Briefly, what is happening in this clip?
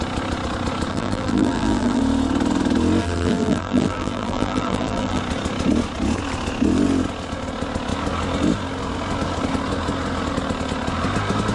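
Motorcycle engine running steadily at low revs.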